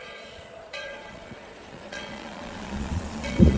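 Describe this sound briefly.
ET&WNC No. 12, a 4-6-0 steam locomotive, blowing its chime whistle.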